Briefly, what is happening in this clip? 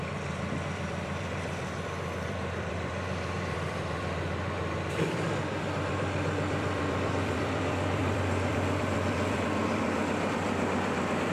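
A BDZ class 77 narrow-gauge diesel locomotive pulls away and passes close by, its engine running under load with a steady low drone that grows louder.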